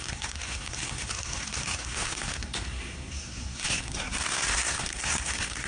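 Rustling and crackling of dry forest-floor litter being disturbed, with scattered small snaps, then a louder, denser rustle from about three and a half seconds in.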